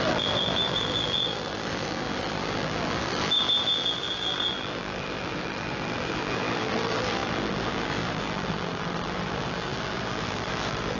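Steady outdoor street din, with two short shrill high tones about a second long: one just after the start and one around four seconds in.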